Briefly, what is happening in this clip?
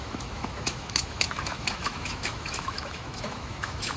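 Small children's shoes stepping and splashing through a shallow rain puddle on wet asphalt: many light, irregular footsteps with watery splashes, over a steady low outdoor rumble.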